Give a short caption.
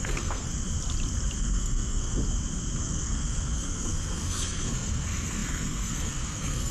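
Kayak paddling: paddle blades dip and splash in the water against a steady low rumble of wind on the microphone.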